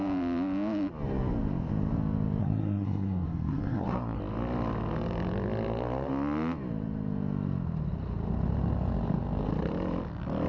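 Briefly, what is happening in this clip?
Motocross dirt bike engine heard close up from the rider's helmet, revving up and dropping off again and again as the throttle is worked and gears are shifted around the track, with occasional sharp knocks.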